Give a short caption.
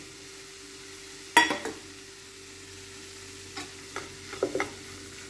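Steel spoon stirring cooked green gram and sugar in a nonstick pan, with a faint sizzle from the hot pan.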